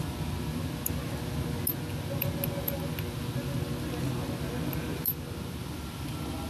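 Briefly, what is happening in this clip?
Small plastic and metal parts clicking and ticking as they are handled and fitted together by hand: about ten short, sharp clicks at irregular intervals.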